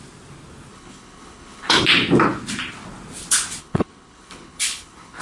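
Snooker cue striking the cue ball, a quick cluster of sharp clicks about one and a half seconds in, then three more single knocks over the next few seconds as the ball travels the table and comes off the cushions.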